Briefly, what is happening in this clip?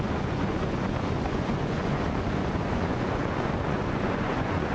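Light aircraft's propeller engine running steadily in level flight, mixed with heavy wind rushing over the microphone.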